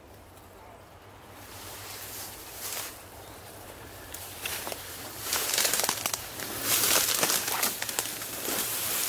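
Tall grass and brush swishing and twigs crackling as someone pushes through the undergrowth on foot. It builds from about one and a half seconds in and is heaviest in the second half.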